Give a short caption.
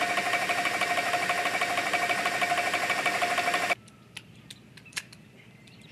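Portable high-pressure air compressor running steadily with a rapid pumping beat and a fixed hum while it fills an air rifle through its gauge.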